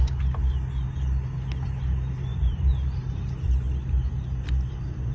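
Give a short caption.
Open-air riverside ambience: wind rumbling on the microphone and a steady low hum, with birds chirping throughout.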